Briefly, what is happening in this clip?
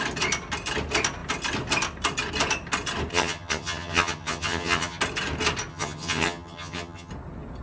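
A commuter rail coach rumbles low as it comes to a stop.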